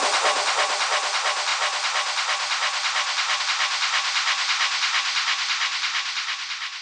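The closing bars of a techno DJ mix: the kick and bass drop out, leaving a hissing, high-filtered noise texture with a quick pulse that fades steadily away.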